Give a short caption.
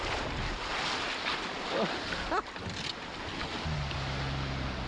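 Surf washing and breaking around a boat trailer in shallow water, with wind on the microphone.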